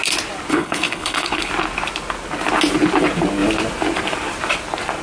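Scattered light clicks and taps as a metal binder-clip closure on a leather bag is handled, its wire arms folded back down against the flap.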